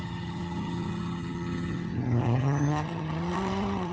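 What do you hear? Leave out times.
Turbo-diesel engine of a 2022 Ram 2500 (6.7 L Cummins straight-six) pulling hard under acceleration at only quarter throttle.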